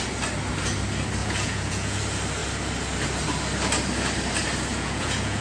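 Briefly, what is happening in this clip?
Automatic placket-setting sewing machine and garment-factory floor: a steady low hum and hiss, with scattered sharp clicks and knocks from the machine's mechanism.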